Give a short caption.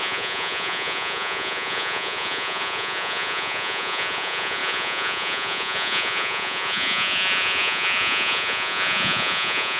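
Table saw running steadily while its blade cuts through aluminum plate.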